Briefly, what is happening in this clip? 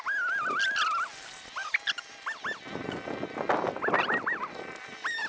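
Animal calls: many short, high calls with wavering, gliding pitch, coming in clusters.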